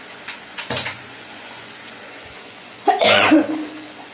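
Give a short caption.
A woman coughing: a few light coughs.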